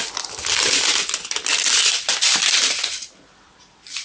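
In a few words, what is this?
plastic bag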